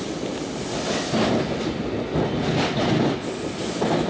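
Ride noise inside a moving NJ Transit Multilevel II passenger coach: a steady rumble, then from about a second in a run of clattering knocks, several in pairs, as the wheels pass over track joints.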